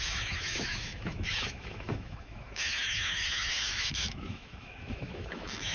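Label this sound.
wind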